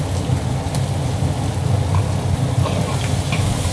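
Pieces of old rooster sizzling steadily in hot peanut oil in a large wood-fired wok as the fat renders out of the skin, with a few faint clicks of the metal ladle over a steady low hum.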